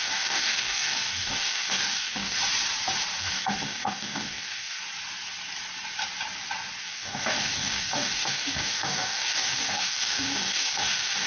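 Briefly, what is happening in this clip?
Chopped shrimp and onion sizzling in a non-stick frying pan while a wooden spatula stirs and scrapes them, with occasional sharp knocks of the spatula against the pan.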